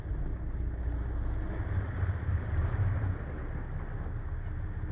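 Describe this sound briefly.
Cabo 40 sportfishing boat under way: engines running under churning water from the wake, with wind buffeting the microphone.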